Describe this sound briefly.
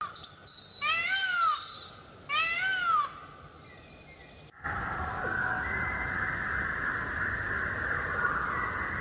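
A string of different animal sounds, each cut off abruptly for the next.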